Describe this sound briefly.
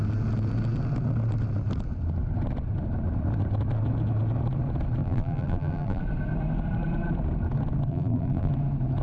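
Micro Rok kart's 60cc two-stroke engine running at racing speed.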